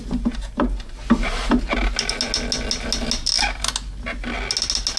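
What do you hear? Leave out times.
Hand socket ratchet on an extension clicking in quick runs while loosening the banjo bolt on a motorcycle's rear brake master cylinder, with a few sharp metal knocks of tools against the frame.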